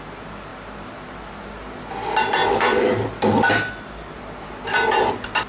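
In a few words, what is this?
paper cutter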